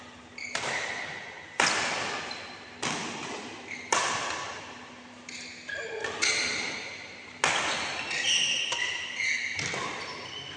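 Badminton rackets smacking the shuttlecock back and forth in a fast rally, a sharp crack every one to two seconds that echoes around the hall, with short squeaks of shoes on the court mat between the hits.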